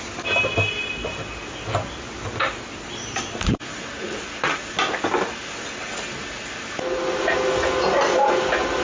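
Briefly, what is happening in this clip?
Hand tools at work on the metal of a single-cylinder 1115 diesel engine, with scattered clicks and knocks of metal.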